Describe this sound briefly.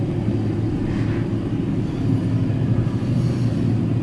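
Steady low rumble.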